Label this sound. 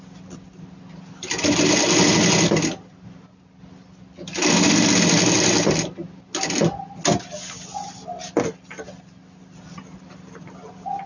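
sewing machine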